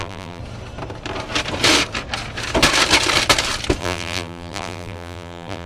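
Paper sheets and a notebook rustling and crackling as they are handled, with a few sharp clicks; the loudest rustling comes in a dense burst from about one and a half to four seconds in.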